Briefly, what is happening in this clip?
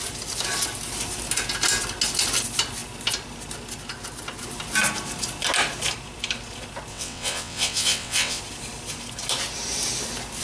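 Brake hose and ABS sensor line being pressed back into their brackets on a car's front strut by gloved hands: faint, irregular clicks and light rubbing.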